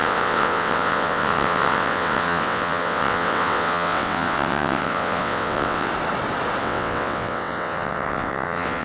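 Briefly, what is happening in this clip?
Muddy floodwater rushing in a swollen stream after heavy rain.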